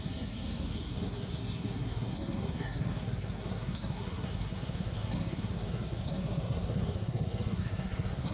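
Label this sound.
bird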